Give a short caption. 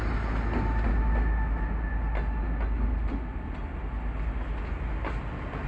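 CKD8G diesel-electric locomotive hauling a passenger train slowly past, a continuous deep rumble.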